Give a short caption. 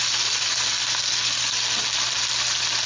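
Raw chicken pieces sizzling as they go into hot olive oil in a frying pan with garlic and onion.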